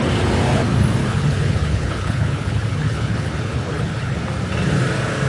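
Steady road traffic noise from dense city traffic, a low rumble of car engines and tyres running.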